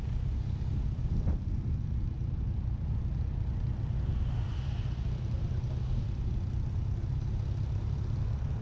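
Motorcycle riding at a steady speed: the engine running under a low rumble of wind buffeting the microphone.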